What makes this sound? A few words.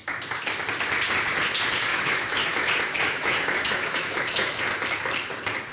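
audience applause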